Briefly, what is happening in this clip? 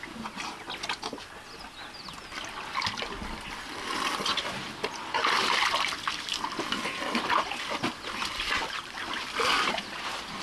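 African elephants drinking from a small pool.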